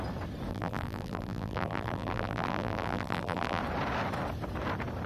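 Strong wind of about 33 knots buffeting the microphone, rumbling and gusting in waves of loudness.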